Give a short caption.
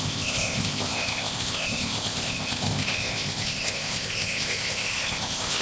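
Steady rush of water churning in a pool spa.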